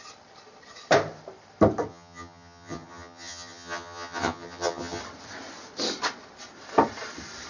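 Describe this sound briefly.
Wooden storm-window frame pieces being handled and fitted together: scattered knocks and clacks of boards, with stretches of wood rubbing and sliding as the tenons are pushed into their mortises.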